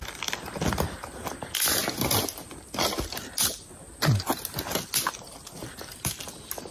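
Undergrowth being cleared by hand: sticks snapping and leafy brush crackling and rustling, with a few sharp cracks, the loudest about one and a half seconds in and near the middle.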